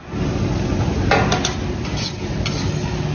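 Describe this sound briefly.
Food sizzling on a steel teppanyaki griddle, with metal spatulas scraping and clicking against the flat-top again and again.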